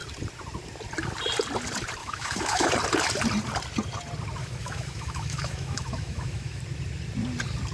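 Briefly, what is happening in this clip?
Hands splashing and squelching in shallow muddy water while a catfish is grabbed by hand.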